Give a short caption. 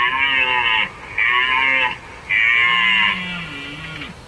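Red deer stag roaring in the rut.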